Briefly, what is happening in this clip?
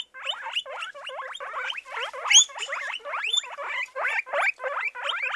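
Guinea pig squeaking.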